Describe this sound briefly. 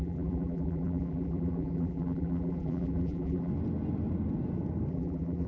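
Boeing 737-800 cabin noise in flight: a loud, steady low rumble of the engines and rushing air that does not change.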